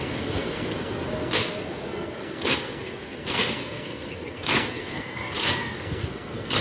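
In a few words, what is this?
hoe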